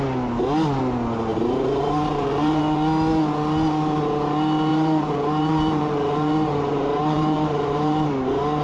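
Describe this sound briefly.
Small dirt bike engine running under load on a trail, its pitch rising and falling over and over as the throttle opens and closes.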